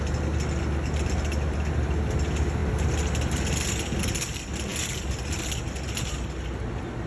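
A crane's diesel engine running steadily with a low drone while it hoists a concrete slab on chains; light metallic clicks and rattles come and go, thickest in the middle, and a sharp knock sounds near the end.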